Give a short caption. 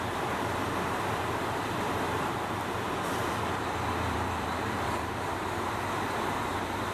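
Diesel engines of a JR Hokkaido KiHa 54 and KiHa 40 railcar set idling at the platform.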